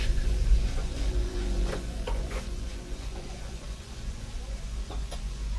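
Chickpeas with chopped onion and tomato sizzling in a hot pan while a spatula stirs them, with a few light clicks and scrapes of the spatula against the pan.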